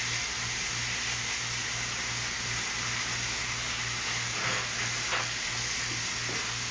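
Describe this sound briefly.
Food sizzling steadily in a frying pan on an electric stove, with a couple of light knocks from a utensil against the pan, over a steady low hum.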